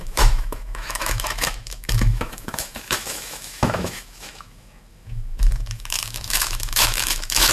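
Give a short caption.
Upper Deck Stature hockey-card box and foil pack handled and torn open by hand.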